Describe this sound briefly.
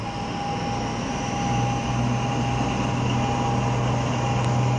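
Diesel-hauled passenger train crossing a road at a level crossing.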